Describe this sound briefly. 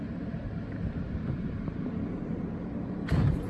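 R160 subway car riding along a station platform, heard from inside the car: a steady rolling rumble with faint motor tones.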